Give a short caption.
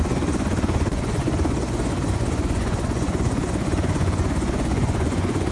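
U.S. Navy Seahawk helicopter turning on the ground with its rotors running: a steady, unbroken rotor and engine noise.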